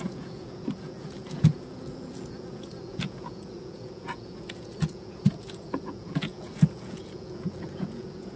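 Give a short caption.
Honey bees buzzing steadily around an open hive, with scattered wooden knocks and scrapes as a hive box is handled and set down on the hive body.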